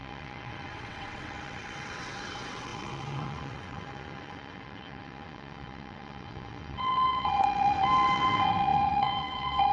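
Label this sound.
siren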